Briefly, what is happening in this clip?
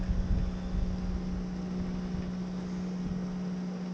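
Boat's outboard motor running with a steady hum.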